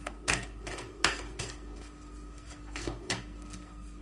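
Cards being handled off-camera: a few irregular soft clicks and taps, over a faint steady hum.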